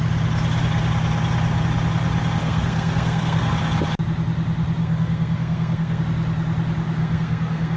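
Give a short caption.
Heavy diesel engines of parked fire engines idling with a steady low hum.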